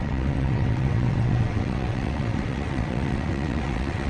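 Steady outdoor town background noise with a low engine hum from a distant vehicle, which fades out a little under two seconds in.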